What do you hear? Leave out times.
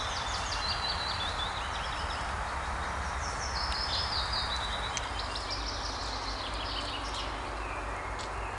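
Several songbirds singing in woodland, repeated short trilled phrases, over a steady low rumble.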